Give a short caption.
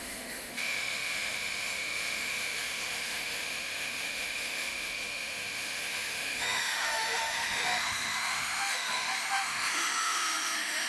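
Rotary tool with a felt polishing bit spinning against the knurled brass knobs of a kerosene stove's control spindles.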